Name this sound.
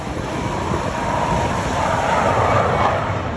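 jet aircraft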